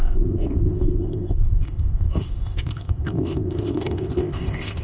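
Phone ringback tone heard through a phone's speaker: two rings about a second long, some three seconds apart, while the call goes unanswered. Underneath are a low steady hum, chewing and small crinkles and clicks from a candy wrapper.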